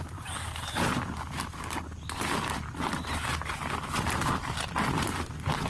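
Handling noise at a wire-mesh cage trap: irregular rustling and crinkling with many small clicks and knocks, as of hands working among dry grass, plastic and wire.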